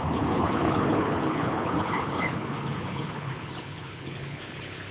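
Steady high-pitched insect chirring, like crickets, over a low even background hiss.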